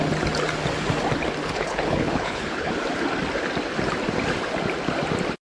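Mountain stream water flowing over rocks, a steady rushing hiss that cuts off abruptly near the end.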